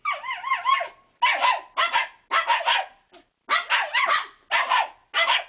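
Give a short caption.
Shiba Inus play-barking.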